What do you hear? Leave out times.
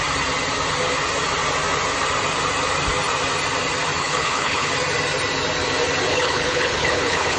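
Handheld hair dryer running steadily, blowing hot air onto the iced-over coil of a split air conditioner to melt the ice.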